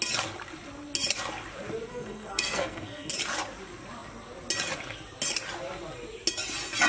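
Metal spoon stirring chopped elephant foot yam stalks in an aluminium pot, scraping against the pot in short strokes about once a second, mixing in the salt before parboiling.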